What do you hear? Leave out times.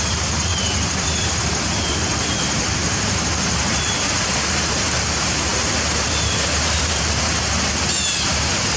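Honeybees buzzing at the entrance of a nuc hive: a steady low hum under a constant high insect trill.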